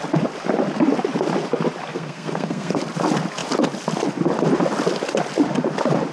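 A horse's hooves splashing as it wades through a shallow river: an irregular run of splashes, several a second.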